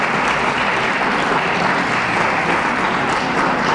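Ringside crowd applauding steadily, clapping in support of the dogs as they are moved round the show ring.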